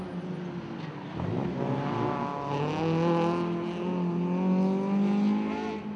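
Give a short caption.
Mk1 Ford Escort rally car's engine revving hard, its pitch rising and falling repeatedly as the car is driven round the circuit, with tyres squealing at times.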